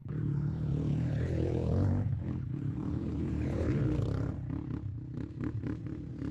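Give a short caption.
Enduro motorcycle engines revving, the pitch rising and falling as the riders shift gears.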